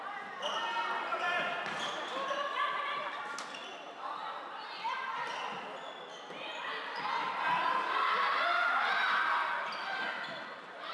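Floorball game sounds in a sports hall: sharp clacks of sticks on the plastic ball and court, under players' and spectators' shouting that grows louder about six and a half seconds in.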